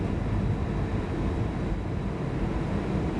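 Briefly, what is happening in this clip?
Steady roar of jet engines and rushing air inside an Airbus A320's cabin during the descent to land.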